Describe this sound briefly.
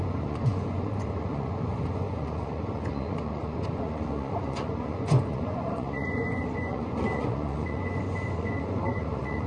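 Steady low rumbling room noise, with a few sharp clicks of a metal fork against a plate.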